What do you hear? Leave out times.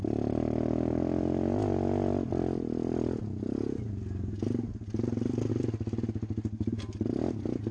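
SSR 125 pit bike's four-stroke single-cylinder engine running under throttle, heard close up, the revs dropping and picking up again several times as it is ridden up a dirt trail.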